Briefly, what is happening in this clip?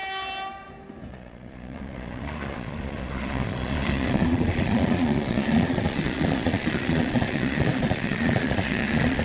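An Irish Rail Mk4 intercity train hauled by a Class 201 diesel locomotive passes through the station at speed without stopping.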